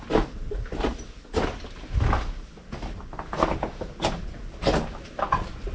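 Footsteps: a run of irregular knocks and scuffs, roughly one every half second.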